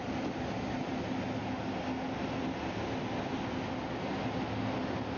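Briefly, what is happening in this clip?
Steady rumbling, rushing noise with a constant low hum, from a large car ferry's machinery and ventilation fans heard on its open deck.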